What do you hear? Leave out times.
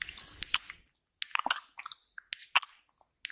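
Close-miked small clicks, taps and a short scrape from handling a nail polish bottle: the cap turning and the brush wiped against the bottle's neck.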